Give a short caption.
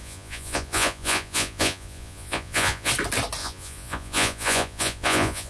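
Tarot cards being shuffled and handled by hand.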